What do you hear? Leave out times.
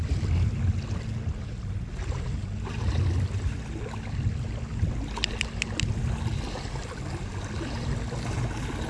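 Small waves lapping at the shoreline, with wind buffeting the camera microphone as an uneven low rumble.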